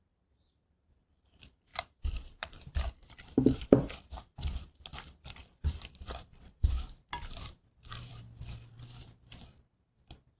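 Silicone spatula mixing beaten egg into choux pastry dough in a stainless steel saucepan: irregular wet squelching strokes, with the spatula scraping the pan. They start about one and a half seconds in and stop shortly before the end.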